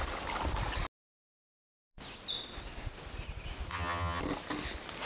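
A faint trickle of a small spring, broken by about a second of dead silence at an edit. After it comes quiet woodland background with a few brief high bird chirps, and a single sharp click about three and a half seconds in.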